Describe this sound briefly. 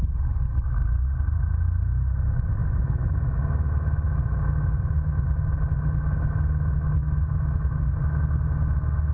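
Single-engine light aircraft's piston engine and propeller heard from inside the cockpit.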